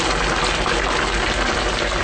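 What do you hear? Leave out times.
A pan of braised kimchi and pork belly stew simmering: a steady bubbling with many small pops.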